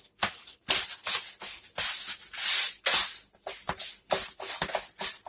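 Silicone spatula stirring and scraping butter, egg and sugar around a plastic mixing bowl, a soft scrape with each stroke, a few strokes a second: creaming the butter and sugar for cookie dough.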